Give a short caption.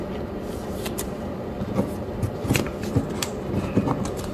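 Steady low room hum.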